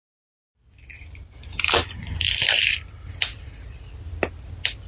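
Slime being squeezed through a plastic garlic press, crunching and crackling with a few sharp clicks, then a dense run of crackling near the end.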